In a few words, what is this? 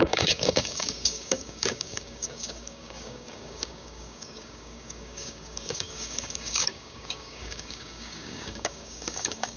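clatter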